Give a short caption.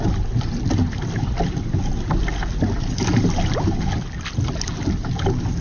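Wind on the microphone and choppy sea water slapping and splashing against a small outrigger boat: a steady low rushing with irregular short splashes and knocks.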